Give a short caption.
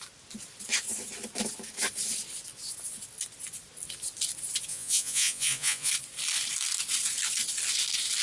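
White paper wrapping being unrolled and torn off a fountain pen by hand.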